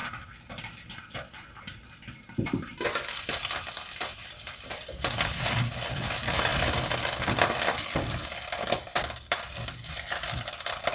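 Bell pepper pieces sizzling faintly in a hot nonstick frying pan while a plastic spatula stirs and scrapes them, with many light taps and clicks. The sizzle starts about two and a half seconds in and stops shortly before the end.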